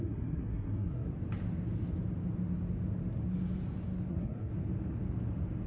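Low, steady rumble of airliner jet engines on the airport apron, with a single sharp click about one and a half seconds in.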